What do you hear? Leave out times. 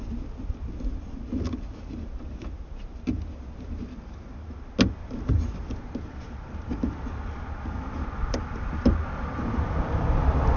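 Small metallic clicks and rattles of a thin steel cable being worked by hand into the opener latch of a Scania toolbox lid, over a steady low rumble.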